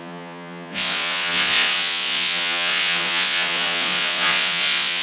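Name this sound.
air blow gun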